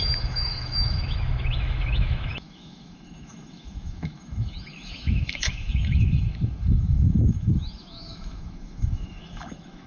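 Outdoor river ambience. A low rumbling noise stops abruptly under two and a half seconds in, then birds chirp faintly, with low rumbles and one sharp click about halfway through.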